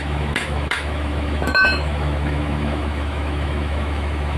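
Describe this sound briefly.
A small hammer tapping on metal while a pedal bracket assembly is taken apart: seven sharp taps in small groups.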